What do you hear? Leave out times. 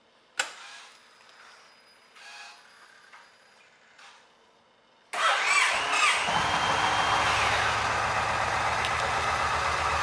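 Yamaha Stratoliner's 1854 cc air-cooled V-twin being started. A few clicks from the key and switches come first.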